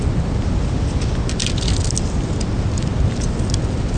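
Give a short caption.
A roof-rack car awning being unpacked and set up: scattered clicks and rustling of canvas and poles.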